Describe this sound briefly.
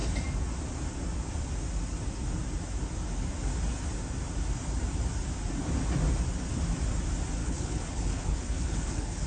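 Caltrain commuter train running, heard from on board: a steady low rumble of wheels on rails and the moving car.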